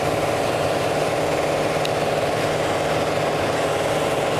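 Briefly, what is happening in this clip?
Piper Arrow's piston engine and propeller droning steadily as heard inside the cockpit in flight, with a steady rush of air noise.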